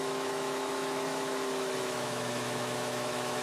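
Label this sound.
motorboat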